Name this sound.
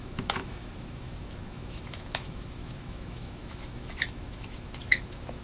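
nail polish bottle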